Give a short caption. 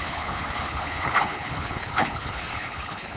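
Caterpillar tracked excavator's diesel engine running steadily under working load as it swings and dumps soil into a dump truck, with a few sharp knocks.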